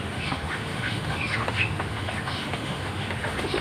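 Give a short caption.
Backyard chickens clucking.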